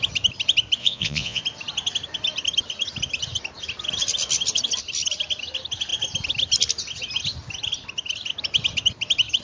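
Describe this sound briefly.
European goldfinch singing: a continuous run of rapid, high twittering notes with hardly a pause.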